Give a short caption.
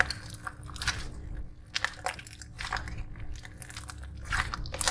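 Homemade glue-free, borax-free slime being stretched and squished by hand, giving irregular sticky, wet crackles and pops.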